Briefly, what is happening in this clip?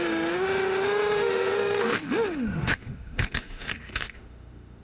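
A 250 mm FPV mini quadcopter's motors and propellers whine steadily in flight, their pitch wavering slightly.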